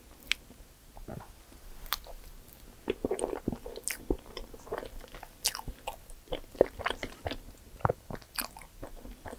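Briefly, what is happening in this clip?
Close-miked eating sounds: chewing and wet mouth sounds as soufflé pudding is eaten by the spoonful, with irregular sharp clicks of a metal spoon scraping and tapping the small dessert cup.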